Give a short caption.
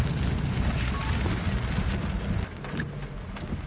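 Car driving on a rain-soaked road in a thunderstorm, heard from inside the cabin.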